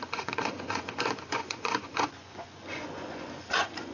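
Screwdriver turning out small screws on the sheet-metal case of a 3D printer's power supply: a rapid run of faint small clicks and scrapes, thinning out after about two seconds, with one louder click near the end as the lid comes loose.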